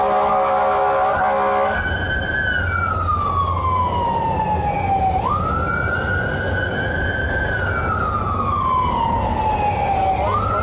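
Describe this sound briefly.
Fire engine's siren wailing, heard from inside the cab.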